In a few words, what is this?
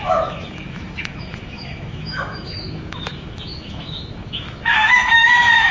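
rooster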